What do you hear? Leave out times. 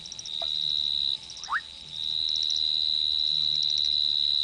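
Chorus of frogs calling at night. A high, steady trill starts and stops several times.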